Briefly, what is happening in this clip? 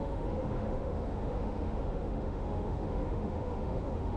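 Steady running rumble of a Manila MRT Line 3 light-rail train heard from inside a moving car: wheels on rails and motor hum, without a break.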